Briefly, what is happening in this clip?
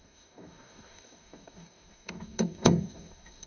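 Knocks and light clatter of fishing tackle being handled in a small boat.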